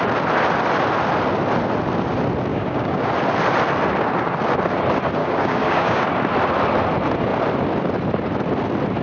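Jet airliner engine noise: a loud, steady rushing sound that swells and eases slowly.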